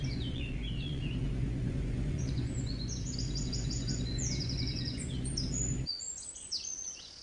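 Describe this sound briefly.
Birds chirping and trilling throughout, over a motorcycle engine running steadily.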